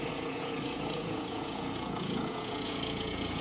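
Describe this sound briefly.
Oreck Orbiter orbital floor machine running steadily, its pad scrubbing across carpet in very-low-moisture carpet cleaning.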